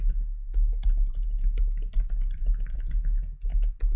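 Fast typing on a computer keyboard: a quick run of key clicks as a flowchart label is typed out, over a steady low hum.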